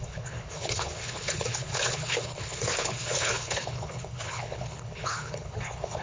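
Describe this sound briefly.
Seasoned water boiling in a large stainless steel stockpot, with irregular pops and splashes.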